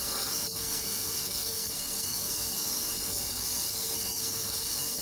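Ultrasonic cleaning tank running: a loud, steady high hiss from the cavitating water, with a steady hum beneath. It cuts off suddenly near the end.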